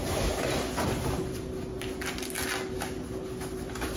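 Denim jacket rustling and brushing as it is pulled on over the shoulders and settled, a series of short, soft scrapes of cloth, over a faint steady hum.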